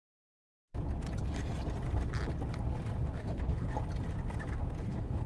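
Silence for about a second, then the steady low rumble of a vehicle driving on a dirt road, heard from inside the cab.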